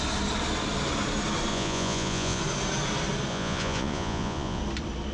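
Steady rumbling background noise with a faint high whine, and a few light clicks from metal engine parts being handled, about four and five seconds in.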